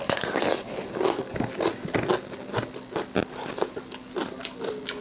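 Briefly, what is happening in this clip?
A person eating by hand close to the microphone, chewing and crunching mouthfuls of raw leafy greens, with small wet mouth clicks and smacks throughout.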